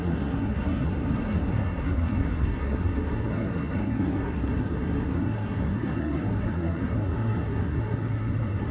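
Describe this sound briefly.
The Airbus A321's CFM56 turbofan engines at takeoff power, heard inside the cabin over the wing: a steady loud rumble overlaid by a buzz of many steady tones through the takeoff roll and liftoff.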